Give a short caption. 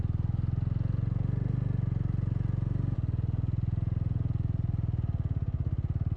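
Single-cylinder motorcycle engine running steadily while the bike is ridden slowly over rough ground, with no sharp revving.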